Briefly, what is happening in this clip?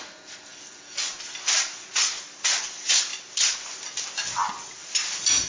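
Soup bowls and spoons clinking and knocking.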